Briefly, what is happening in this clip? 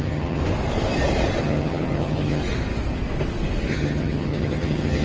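A train rolling past.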